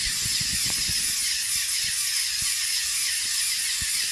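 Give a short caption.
Eight motorized LEGO pneumatic pumps running together with a steady, high buzzing rattle of small electric motors and plastic pump pistons, supplying air to a LEGO inline-three pneumatic engine.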